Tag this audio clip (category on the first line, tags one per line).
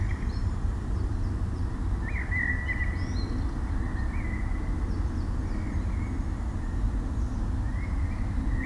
Soundscapes > Nature
alice-holt-forest
natural-soundscape
phenological-recording